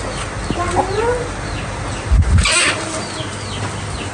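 Short animal calls: faint falling chirps repeating throughout and a rising call about a second in. The loudest sound is a thump followed by a brief rustling burst about two and a half seconds in.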